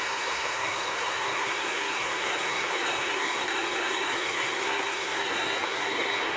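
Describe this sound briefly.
Milwaukee M18 FUEL cordless magnetic drill boring a hole through steel with an annular cutter.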